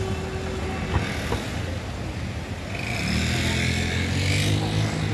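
City street traffic: car engines running at an intersection, with a car driving close past, louder for a couple of seconds from about two and a half seconds in.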